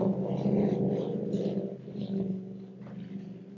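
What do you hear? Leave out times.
High-performance powerboats running at speed on big outboard engines, one pass after another: a loud engine drone that rises and falls in pitch and changes abruptly a few times. The first is an MTI on quad Mercury 450R supercharged V8 outboards.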